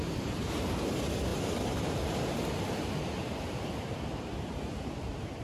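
Ocean surf rushing and washing below the pier, swelling about a second in and then slowly easing off.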